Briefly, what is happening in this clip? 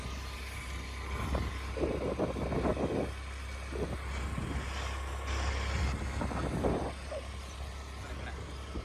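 Road noise from inside a moving vehicle on a highway: a steady low rumble of engine and tyres, with wind and traffic noise swelling and fading over it.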